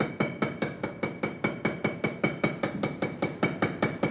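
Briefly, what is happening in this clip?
Small hammer tapping a perloir (rivet-beading punch) to round the cut end of a rivet and set a metal plate onto leather. A single tap comes first.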